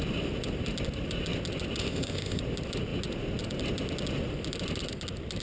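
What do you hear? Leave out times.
Mountain bike riding over a rough grass track, heard through a GoPro.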